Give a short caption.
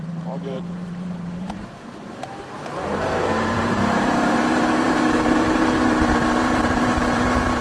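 Bass boat's outboard motor running under way with wind and water rush.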